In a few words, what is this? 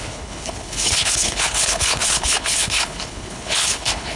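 trading cards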